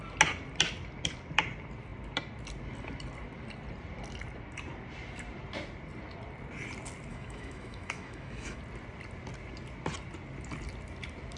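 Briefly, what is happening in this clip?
Close-miked eating sounds of fried chicken wings and spaghetti: chewing.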